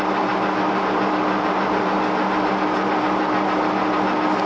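Monarch 18CY engine lathe running, its spindle and chuck turning a stainless steel bar with a steady mechanical hum and whine. Near the end a brighter hiss is added on top.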